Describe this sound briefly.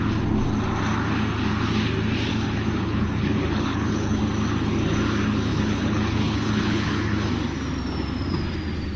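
Kirovets K-700A's 14.9-litre YaMZ-238NB V8 diesel working steadily under load while pulling a disc cultivator, with a thin high whistle over the engine note.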